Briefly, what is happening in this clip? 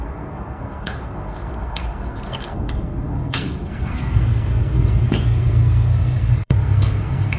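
Scattered small clicks and taps of gloved hands working the plastic wiring clips and connectors on the side of an automatic transmission.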